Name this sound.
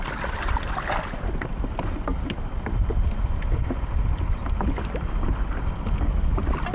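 water splashing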